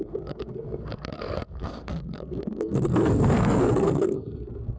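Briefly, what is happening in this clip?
Underwater sound of a diver breathing through a regulator.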